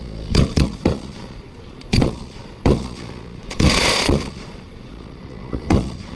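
Aerial fireworks bursting overhead: about eight sharp bangs at uneven gaps. About three and a half seconds in, one burst is followed by a half-second hissing crackle.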